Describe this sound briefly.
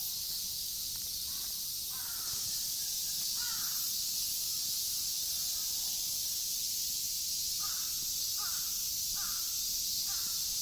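Crows cawing, harsh calls in runs of three to five with single calls between, over a steady hiss of rain.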